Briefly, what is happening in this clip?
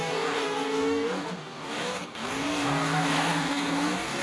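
Monster truck engines revving hard and easing off again and again as the trucks race over sand jumps, the pitch climbing with each throttle burst and dropping back.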